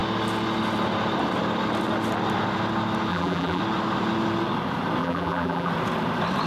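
Engine of the machine hauling the tractor out of the river, running steadily under load while the tractor drags up the bank; its pitch steps up slightly near the end.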